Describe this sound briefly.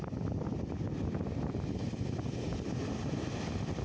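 Sea waves breaking and washing up a sandy shore, mixed with wind blowing on the microphone, as one steady noise.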